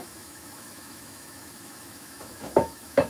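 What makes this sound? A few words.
kitchen tap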